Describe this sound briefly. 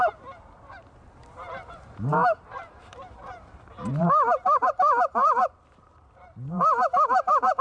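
Canada goose calling on a hunter's short-reed goose call.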